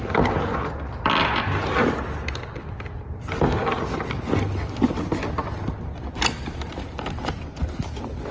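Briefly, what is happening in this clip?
Handling noise from a scuba backplate-and-wing harness: scattered light clicks and knocks of the hardware and the rustle of the nylon soft pad and webbing as a bolt is worked through the plate and pad.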